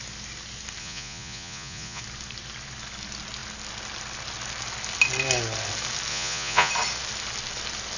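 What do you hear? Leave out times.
Pan sauce of bacon, onion and chicken stock sizzling in a frying pan while a wooden spoon stirs it, with small clicks and scrapes of the spoon.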